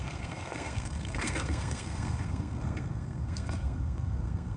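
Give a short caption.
Mountain bike ridden past on a dirt trail.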